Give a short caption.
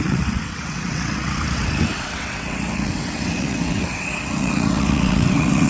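Pressure washer running steadily.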